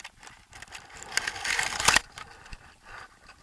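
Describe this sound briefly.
Wind buffeting an action camera's microphone in several gusts, over a steady rush, with scraping and rustling of the paraglider harness against grass.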